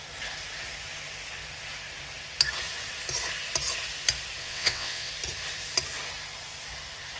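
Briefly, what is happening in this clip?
Chicken pieces frying in oil in a metal kadai, sizzling steadily while a steel spoon stirs and scrapes them.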